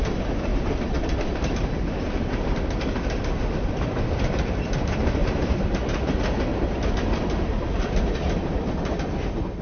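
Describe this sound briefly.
Freight train passing close by, pulled by a first-generation EMD diesel locomotive.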